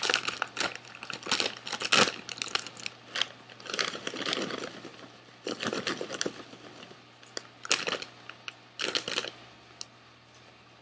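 Crinkly plastic Smartfood popcorn bag rustling and crackling as it is handled and moved about, in irregular bursts that die away near the end.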